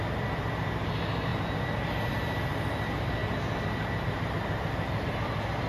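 JR Hokkaido limited-express diesel railcar engines running with a steady, unchanging drone, with a thin steady whine above it.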